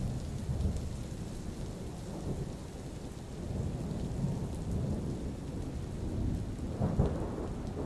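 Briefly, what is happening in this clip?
Thunder rolling over steady rain.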